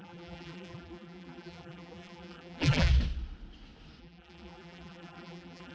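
A judoka thrown onto tatami mats, landing in a breakfall with one heavy thud about three seconds in; the low boom of the mats dies away within about half a second.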